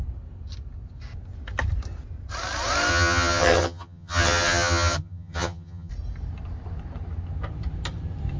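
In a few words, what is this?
power tool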